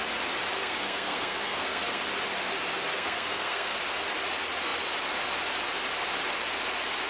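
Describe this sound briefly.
Inside the lower deck of an Alexander Dennis Enviro 400 double-decker bus under way: the air conditioning's steady rushing hiss, over the low drone of the diesel engine, which shifts in pitch several times.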